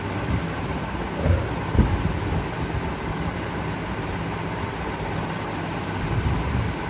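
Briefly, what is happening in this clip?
Coloured pencil rubbing on paper in quick shading strokes, over a steady low rumble.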